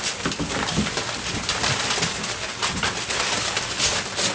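Doberman puppies scrambling through wood-shaving bedding after a flirt pole lure: constant rustling and scratching of paws in the shavings, with a few short low puppy growls in the first two seconds.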